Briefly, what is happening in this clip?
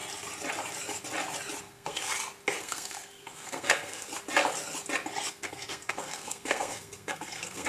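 Metal wire whisk stirring cake batter in a plastic bowl.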